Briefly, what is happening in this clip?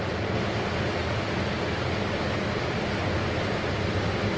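Fisher & Paykel AquaSmart top-loading washing machine running with its basket turning, giving a steady, even rushing noise without breaks.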